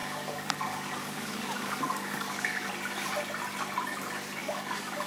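Reef aquarium water fizzing and trickling as a dense stream of fine air bubbles rises and breaks at the surface, over a low steady hum. A single sharp click comes a little under a second in.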